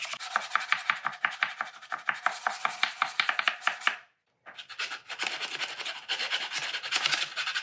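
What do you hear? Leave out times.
Fast, repeated abrasive rubbing strokes, like sanding or filing a workpiece, in several sections that stop abruptly.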